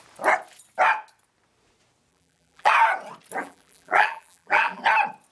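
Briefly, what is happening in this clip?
Small dog barking in short bursts.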